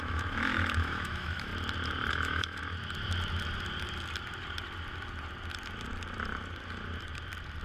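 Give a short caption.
Dirt bike engine running under way on a wet dirt trail, heard from on the bike.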